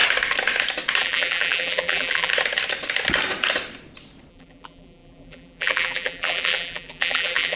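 Typing on a computer keyboard: two runs of fast keystrokes with a pause of about two seconds between them.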